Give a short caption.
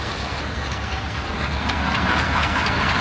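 Diesel freight locomotives idling close by.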